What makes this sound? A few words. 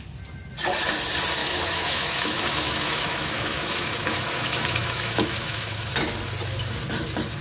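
frying egg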